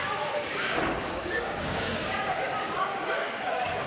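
A basketball bouncing on a hardwood gym floor, with players' voices echoing in the large hall.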